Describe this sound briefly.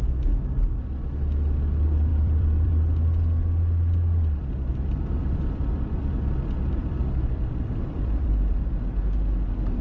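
Car engine and road noise heard from inside the cabin.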